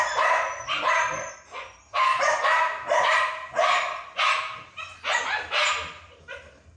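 Dog barking repeatedly, about a dozen sharp barks in quick runs that grow fainter near the end.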